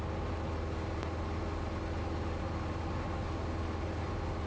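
Cessna 172's engine and propeller running steadily in cruise, a constant drone heard inside the cockpit, with a single click about a second in.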